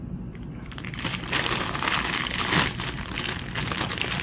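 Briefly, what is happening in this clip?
Clear plastic packaging crinkling as a fabric ukulele strap is handled and pulled out of its sleeve.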